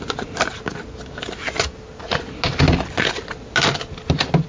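Hands handling small objects: irregular sharp clicks and taps with a few short rustles.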